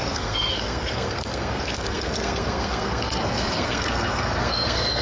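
Steady rush of flowing river water under a low rumble, with a few faint clicks.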